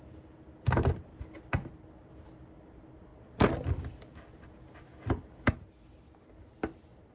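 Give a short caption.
Plastic slime tubs being picked up and set down on a table.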